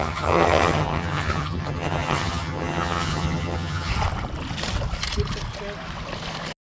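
Water splashing and sloshing as a small hooked bass is pulled from the shallows onto a gravel bank, over a low wind rumble on the action-camera microphone. The sound cuts off to dead silence near the end.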